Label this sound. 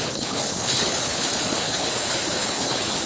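chainsaw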